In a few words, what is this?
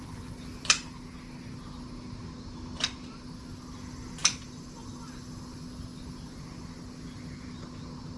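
ambience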